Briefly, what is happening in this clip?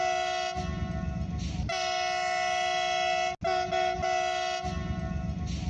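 Train horn sounding a long, loud chord of several tones over a low rumble.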